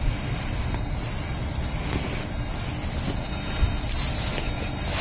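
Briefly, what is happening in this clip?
Steady, fairly faint outdoor hiss with soft swells, with no train heard passing.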